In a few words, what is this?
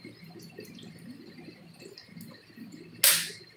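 knock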